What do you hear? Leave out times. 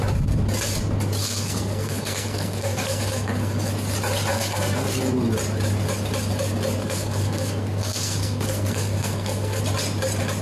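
Wire whisk beating a thick, lumpy cream cheese paste in a stainless steel bowl, with fast repeated strokes scraping and clicking against the metal, to work the mixture smooth. A low steady hum runs underneath.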